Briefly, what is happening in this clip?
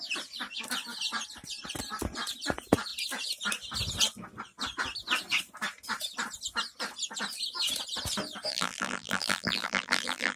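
A flock of 24-day-old desi chicks peeping and clucking continuously while feeding, with many rapid clicks of beaks pecking grain from a plastic feeder tray.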